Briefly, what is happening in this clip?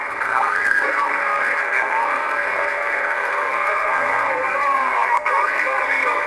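A distant station's voice received over a Galaxy radio's speaker, squeezed into a narrow band and warbling so that the words are hard to make out, typical of a weak long-distance skip contact.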